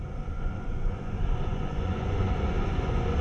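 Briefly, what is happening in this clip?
Motorcycle cruising on a paved road: steady engine and tyre noise under heavy wind rumble on the microphone.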